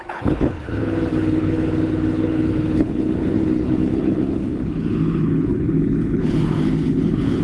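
Motorcycle engine running under way: it picks up about half a second in, then holds a steady, even note.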